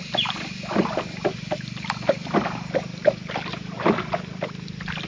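A rapid, irregular series of short pops and gurgles, several a second, each sliding quickly down in pitch, which the listeners take to be water among the reeds around the rowboat.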